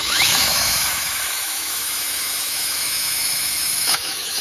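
Power drill spinning up with a rising whine, then running steadily as its bit bores out a stripped T30 rotor set screw in the wheel hub. The drilling cuts off about three and a half seconds in.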